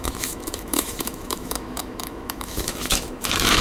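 Rustling and crinkling of a paper store circular being handled, with small ticks throughout and a louder rustle near the end.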